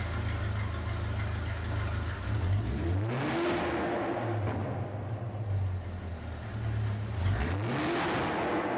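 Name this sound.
car exhaust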